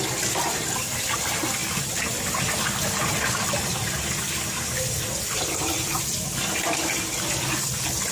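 Tap water running into a metal basin while fish are rinsed and rubbed by hand, with splashing and occasional small knocks against the basin, the sharpest about six and a half seconds in.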